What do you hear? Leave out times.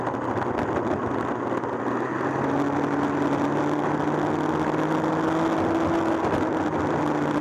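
Modified McCulloch MC49 two-stroke kart engine running hard under load.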